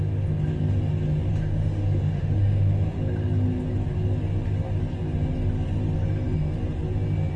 Peterborough, UK - Rain through drone of metal pillar
Recorded on a Mix Pre-3 and pair of stereo DPA 4060s. L and R mics inserted into holes in metal pillar.
England, United Kingdom, 28 February 2020